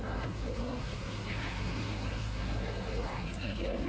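Steady low rumble of road traffic, with a city bus's engine among it, under short snatches of nearby talk.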